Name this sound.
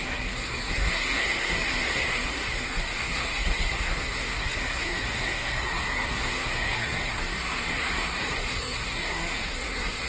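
drone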